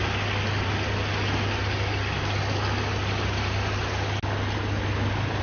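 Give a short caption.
Hot-spring water pouring from a wooden spout into a tiled bath, a steady splashing and trickling.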